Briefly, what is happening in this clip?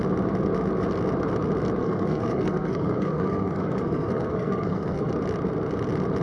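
Roland Aircraft Z602 ultralight's engine and propeller running steadily in flight, a constant even drone heard inside the cockpit.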